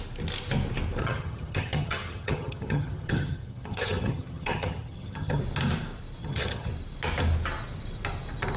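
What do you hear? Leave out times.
Torque wrench ratcheting in short runs of sharp clicks as the bolts of an aluminium automatic-transmission valve body are run down to about 70 inch-pounds.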